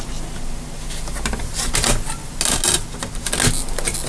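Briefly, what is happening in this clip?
Plastic CD jewel case being handled: scattered sharp clicks and taps as the case is opened and discs are lifted off the hub, with brief paper rustling as the lyric booklet is taken out and opened.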